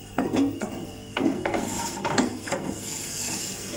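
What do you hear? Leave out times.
Metal baking tray being handled and slid into an electric toaster oven: several knocks and clatters and a scrape.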